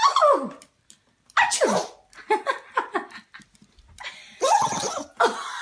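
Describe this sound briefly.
Small Pomeranian sneezing over and over, about a dozen short sneezes in quick succession. It is an excited dog's sneezing fit.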